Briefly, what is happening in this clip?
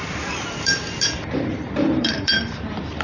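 A metal spoon clinking against glass tumblers as a thick mashed-banana milkshake is spooned in: a few ringing clinks.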